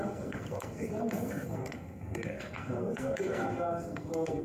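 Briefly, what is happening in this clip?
Indistinct voices of several people talking, with scattered short, sharp clicks and light clinks throughout.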